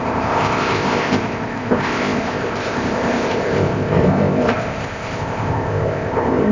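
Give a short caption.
Scrap baler running with a steady mechanical hum while aluminium scrap is dropped into its hopper and compacted, with several loud metallic crashes and clatters as the scrap falls and is crushed.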